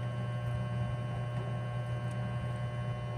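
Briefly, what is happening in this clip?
A steady low electrical hum, with a few faint thin steady tones above it.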